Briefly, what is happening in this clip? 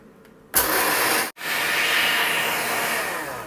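Electric blender's small grinding jar grinding mixed melon seeds to a fine powder in two runs.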